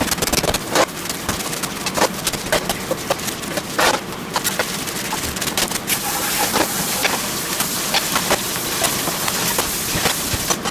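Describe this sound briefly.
Ground meat being kneaded by hand in a stainless steel bowl: gloved hands squelching, slapping and scraping through the mixture in a dense, irregular run of wet clicks.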